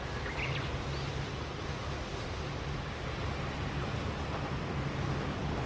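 Steady wash of surf and wind, with a low steady drone underneath that grows slightly louder near the end. A brief high chirp comes about half a second in.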